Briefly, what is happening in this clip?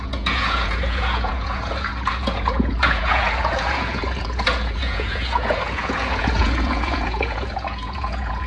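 Cooking water pouring and dripping off a wire skimmer full of boiled chitterlings lifted from the pot, with a few sharp clicks.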